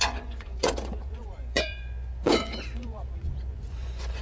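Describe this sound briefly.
A series of about seven sharp metallic clinks and knocks.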